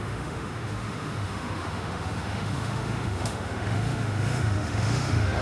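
A steady low engine hum over general street noise, growing a little louder about halfway through.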